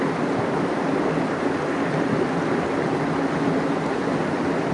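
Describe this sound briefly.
Steady, even rushing ambient noise outdoors, with no calls from the crow or the kite.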